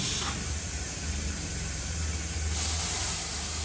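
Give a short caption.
Biesse Rover A3 CNC router running.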